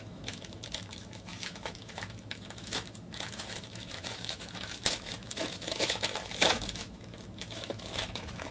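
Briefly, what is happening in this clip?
A few soft clicks.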